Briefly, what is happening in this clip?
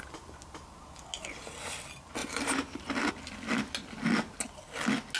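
A person chewing a mouthful of Sour Patch Kids cereal in milk.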